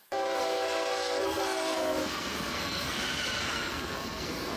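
Freight locomotive air horn sounding one blast of about two seconds, several tones at once, cutting in suddenly. The rumble of the moving train continues under it and after it.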